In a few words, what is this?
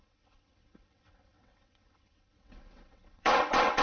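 pistol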